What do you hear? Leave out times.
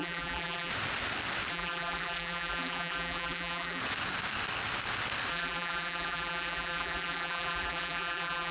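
N gauge freight cars rolling past on model track: a steady, dense rattle of small metal wheels on the rails.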